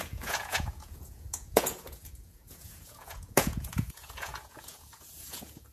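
A knife cutting open a strapped cardboard shipping box: scraping and rustling against the cardboard, with two sharp snaps, about one and a half seconds in and again a couple of seconds later, as the plastic strapping bands are cut.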